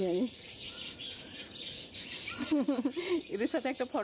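A woman's voice, briefly at the start and again from a little past halfway, with birds chirping in the background.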